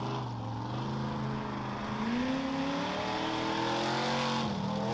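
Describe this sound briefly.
Modified 4x4 race truck's engine revving hard and easing off over and over as it runs the course.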